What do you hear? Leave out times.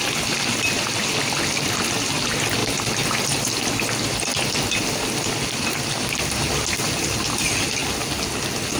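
Malpua frying in hot refined oil in a metal kadhai: a light sizzle with small crackles.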